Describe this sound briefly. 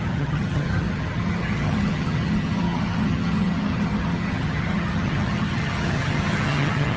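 Steady road-traffic noise.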